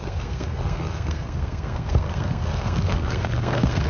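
Horse's hooves on a soft dirt arena at a working jog: faint, dull hoofbeats over a low steady rumble, with a few sharper hoof strikes in the second half as the horse comes close.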